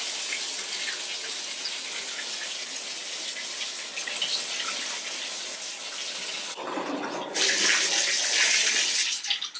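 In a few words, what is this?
bathtub faucet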